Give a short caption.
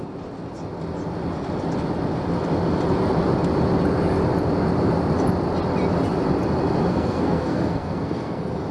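Cabin noise of an Airbus A321 in flight.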